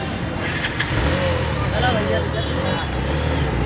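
Road traffic: a motor vehicle's engine runs past close by, getting louder from about a second in, with people's voices talking over it.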